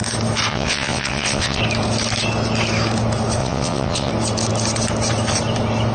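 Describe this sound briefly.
Glossy paper catalog pages being turned and handled, with scattered crisp rustles, over a steady low hum.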